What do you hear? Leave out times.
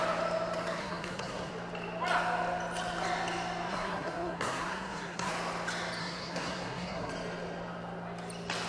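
Badminton play in a large echoing hall: sharp racket hits on the shuttlecock among players' voices and calls, over a steady low hum.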